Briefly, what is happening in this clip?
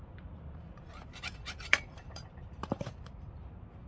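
Scattered sharp clicks and a brief scrape of potting work: plastic pots, a sieve and tools handled while repotting geraniums. A low steady rumble runs underneath.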